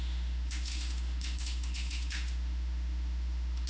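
Computer keyboard being typed on: a few quick runs of key clicks in the first half and another keystroke or two near the end, over a steady low electrical hum.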